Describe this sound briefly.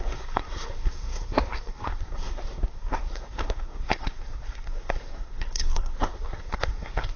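Frozen matcha ice being bitten and chewed, a continuous run of crunches and sharp cracks.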